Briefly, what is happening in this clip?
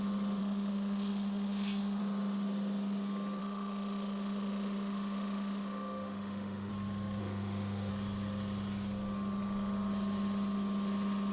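Lapidary grinding machine's motor running with a steady hum while an opal is ground on a water-fed grinding wheel.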